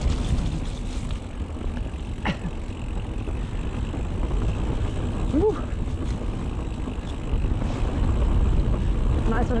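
Mountain bike rolling fast down a wet dirt trail, heard from a bike-mounted action camera: a steady low rumble of tyres and suspension over the ground. A sharp click comes about two and a half seconds in, and a brief rising-and-falling squeak about five and a half seconds in.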